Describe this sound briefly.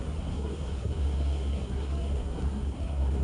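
Cabin noise of a Mercedes-Benz 1626 coach underway at speed: a steady low rumble of engine and tyres on the road.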